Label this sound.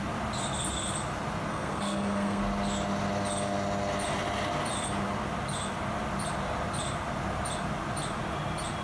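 chirping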